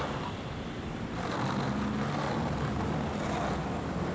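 Street traffic noise, with a motor vehicle's low engine hum swelling as it passes close, loudest from about one and a half seconds in until near the end.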